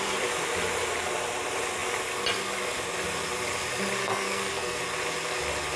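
KitchenAid Artisan stand mixer running, its beater churning cream cheese with liquid gelatin in a steel bowl: a steady motor hum with wet sloshing. Two short clicks come about two and a half and four seconds in.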